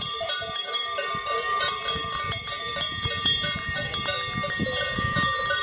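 Cowbells on grazing cows clanging, several bells ringing at once with irregular, overlapping strikes.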